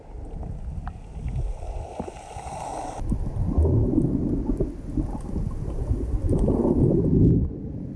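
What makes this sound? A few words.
water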